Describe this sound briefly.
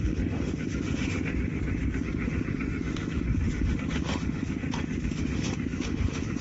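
A small engine running steadily, heard as a fast, even, low throb, with a few faint clicks over it.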